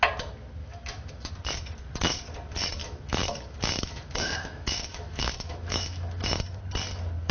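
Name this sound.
ratchet wrench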